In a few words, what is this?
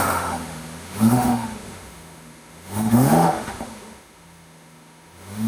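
car engine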